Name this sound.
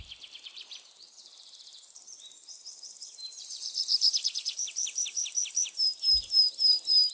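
birds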